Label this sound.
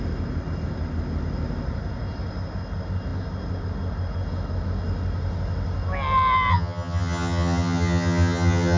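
diesel locomotive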